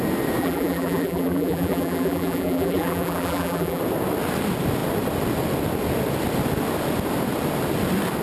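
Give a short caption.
Onboard sound of a Skywalker FPV model plane in flight: a steady rush of wind over the camera mixed with the hum of its electric motor and propeller. A faint high whine comes and goes a few times.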